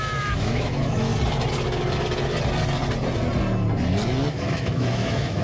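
Tuned car's exhaust as the engine is revved hard again and again while parked, rising and falling in pitch, with sharp pops from the exhaust as it throws flames.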